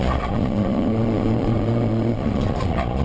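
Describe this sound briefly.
BMW E36 323ti's 2.5-litre straight-six heard from inside the cabin while driven hard.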